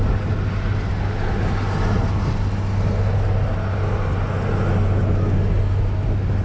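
A pickup truck driving at a steady speed, heard from inside the cab: a steady low engine drone under road noise.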